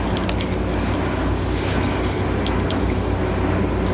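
Steady low background hum of the room, with a few faint ticks.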